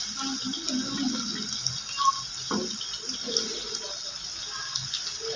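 Par-boiled potato strips sizzling steadily in hot oil in a wok, with a light crackle of small pops.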